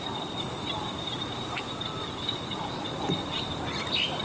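Birds chirping and calling near the end over a steady high-pitched whine, with a single sharp click about one and a half seconds in.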